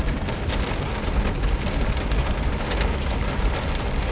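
Heavy rain pelting the car's roof and windshield, heard from inside the moving car: a dense, steady patter of countless drops over a low rumble of the car on the road.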